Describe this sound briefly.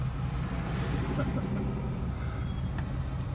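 Steady engine hum and tyre-on-road noise heard from inside a vehicle's cabin as it drives a winding mountain road.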